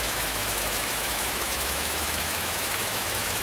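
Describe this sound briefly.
Steady medium rainfall: a dense, even hiss of rain with fine patter of drops.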